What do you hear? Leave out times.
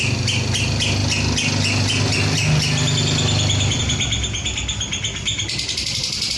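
Fischer's lovebird giving its long 'ngekek' chatter.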